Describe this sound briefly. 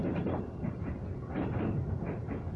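A moving train heard from inside the car: a steady low rumble and hum of the running gear.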